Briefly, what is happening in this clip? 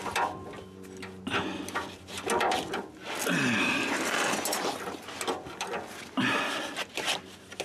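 A wrench working the rusted nuts on an exhaust pipe's three-bolt flange: repeated metallic clicks and scraping strokes as the seized nuts are forced, with a few low grunts of effort.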